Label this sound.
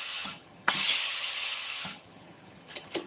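compressed air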